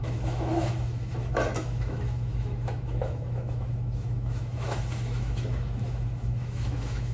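Packing sounds: a black cardboard gift box and a plastic-wrapped item being handled and set into place, with light rustling and small clicks and one sharp knock about one and a half seconds in. A steady low hum runs underneath.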